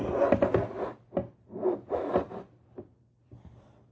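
Rubbing and scraping handling noise: a dense scuffle for about a second, then four or five separate short strokes about half a second apart, growing fainter.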